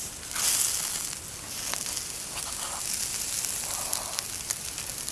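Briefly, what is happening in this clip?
Pork ribs on skewers sizzling over hot campfire embers as vinegar is poured over them, the drips hissing on the coals.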